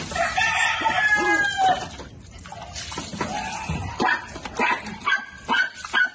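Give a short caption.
An animal calling.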